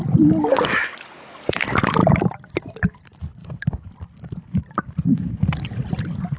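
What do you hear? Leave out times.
Water gurgling and sloshing around a submerged phone microphone in uneven surges, heard muffled from underwater.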